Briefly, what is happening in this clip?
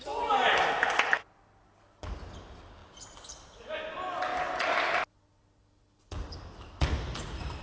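Table tennis rallies in a large hall: the ball clicking off paddles and table, each point ending in a spell of shouting and crowd noise. About five points follow one another, each cut off abruptly.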